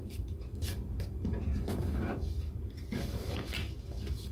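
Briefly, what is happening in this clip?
Paper being folded by hand: faint rustling and crisp crinkles as a sheet is turned and its creases are pressed flat with the fingers.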